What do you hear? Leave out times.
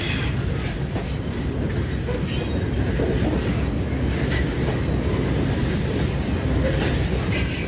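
CSX coal train's cars rolling past close by: a steady rumble of steel wheels on the rails with clicking over the joints and high-pitched wheel squeals that come and go.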